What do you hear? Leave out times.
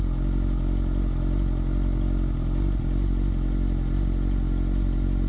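Kawasaki ZX-6R 636 inline-four engine with a Carbox racing exhaust. Its revs fall to a steady idle.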